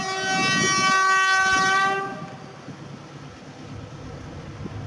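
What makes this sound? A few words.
train horn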